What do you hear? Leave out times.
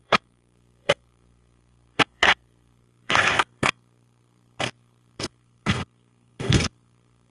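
Sounds of a basketball game in play, heard as about a dozen short, irregular bursts with dead silence between them.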